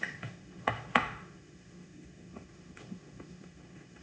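People eating thick instant black bean noodles with chopsticks: quiet slurping and chewing, with a few short, sharp clicks, two of them close together about a second in.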